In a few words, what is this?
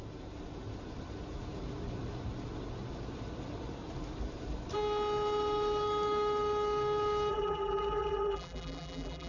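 car horn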